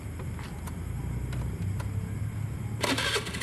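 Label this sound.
motor scooter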